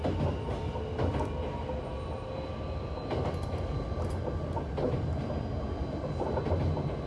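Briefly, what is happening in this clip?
Running sound of a Hankyu 7300 series electric train with a Toyo IGBT VVVF inverter.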